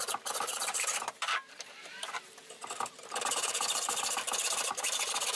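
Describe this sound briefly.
Saw cutting through the sheet-steel casing of a used fuel filter, with uneven rasping strokes.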